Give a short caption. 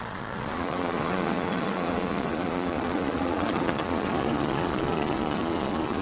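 Fendt 939 tractor's six-cylinder diesel working under heavy load, pulling a deep plough through heavy soil.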